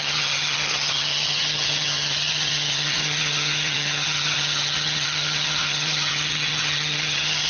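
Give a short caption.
Electric angle grinder with an abrasive disc grinding the steel chassis frame of a Mitsubishi Pajero to take off corrosion: a steady, loud grinding whine.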